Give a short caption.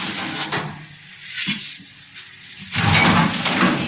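A metal baking tray being slid into an oven, making noisy scraping and clattering.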